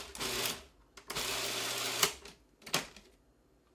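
Food processor pulsing basil leaves and pine nuts for pesto: two bursts of the motor, the second about a second long, ending in a sharp click. Another click follows about half a second later as the lid is unlocked, and then it goes quiet.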